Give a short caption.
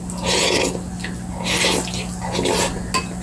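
Soft eating sounds: a few short slurps of beef seaweed soup (miyeokguk) and its seaweed from a spoon and chopsticks.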